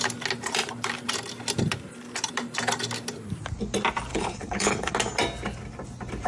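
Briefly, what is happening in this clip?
Spark plug wrench loosening and drawing the spark plug out of a Briggs & Stratton lawn mower engine: a run of irregular metal clicks and clinks.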